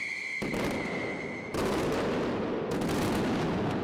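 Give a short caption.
Fireworks display: dense crackling and banging of firework bursts.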